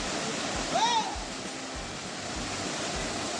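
Small waterfall plunging into a rock pool, a steady rush of falling water. About half a second in, a brief rising-then-falling voice sound cuts over it.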